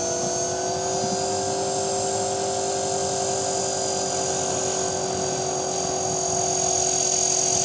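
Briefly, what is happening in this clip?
Electric 450-size RC helicopter spooling up with weighted Smartmodel scale blades on a flybarless head.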